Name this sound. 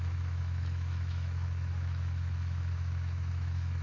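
hum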